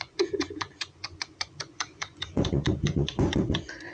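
Rapid, even ticking, about six sharp clicks a second, with a few louder, heavier knocks about two and a half seconds in.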